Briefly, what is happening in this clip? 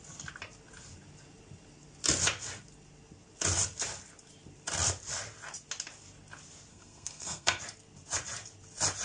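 Kitchen knife slicing onions on a wooden cutting board: irregular sharp knocks of the blade against the board, singly and in small clusters, with short pauses between.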